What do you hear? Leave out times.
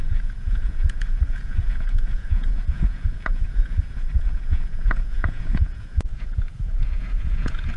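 Mountain bike ridden over slickrock and sandy trail: a low rumble of tyres and wind on the camera.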